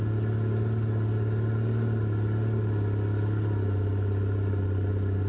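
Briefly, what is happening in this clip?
Cat 627 scraper's twin diesel engines running hard at a steady speed, heard from inside the cab.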